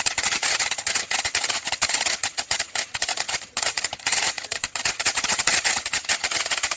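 Ground fountain firework spraying sparks, with a dense, continuous crackle of many small pops over a steady hiss.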